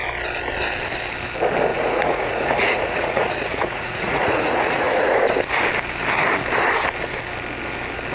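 Crunching and rustling of footsteps through frozen, frost-covered grass and brush, in irregular crackling bursts.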